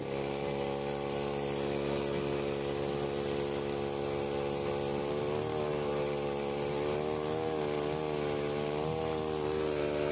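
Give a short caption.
A small fishing skiff's engine running steadily while under way.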